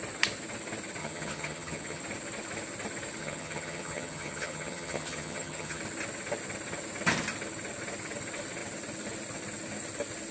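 Diesel truck engines idling steadily, with two sharp knocks about a second and seven seconds in; the engine noise grows louder near the end.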